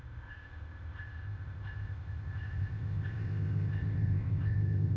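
Siemens ALC-42 Charger diesel locomotive working under power as the train departs, its deep engine rumble growing steadily louder as it approaches. A bell rings repeatedly above the rumble.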